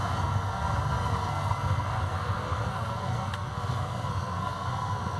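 Home-built waste vegetable oil burner running steadily, a low rumble with a faint steady whine, with its oil feed turned up, which the builder says cools the flame.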